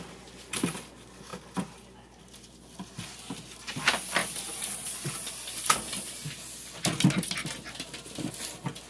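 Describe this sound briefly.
Puppies scuffling in play: scattered light pattering, rustling and small knocks.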